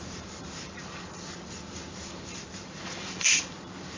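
A single sharp finger snap about three and a half seconds in, over a quiet room with a faint steady hum.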